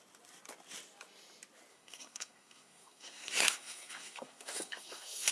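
Rustling and clicking handling noise from fingers on a handheld camera, with a louder scrape about three seconds in and a sharp click near the end.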